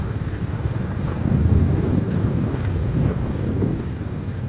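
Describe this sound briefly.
Motorcycle running along a dirt road: a steady, low, uneven rumble.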